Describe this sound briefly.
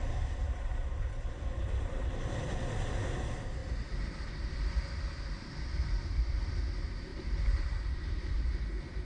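Wind buffeting a helmet-mounted action camera's microphone during a ski descent, a steady low rumble, with skis hissing and scraping over groomed snow.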